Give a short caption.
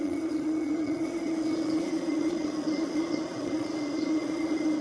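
A machine running with a steady, constant-pitch drone.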